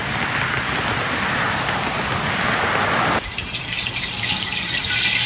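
Steady rushing road and wind noise of a moving car, heard through a dashcam. It cuts off abruptly about three seconds in, giving way to a quieter, thin outdoor hiss.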